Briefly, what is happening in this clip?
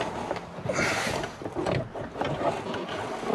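Plastic centre-console trim being handled and shifted around a car's gear lever, with clothing rustle and scattered small clicks and knocks.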